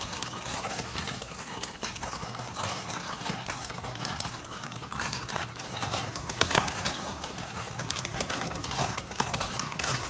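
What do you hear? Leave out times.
Dense, irregular crunching and clicking of loose gravel being travelled over.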